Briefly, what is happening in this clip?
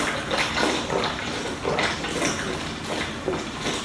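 A can of Guinness stout being gulped down.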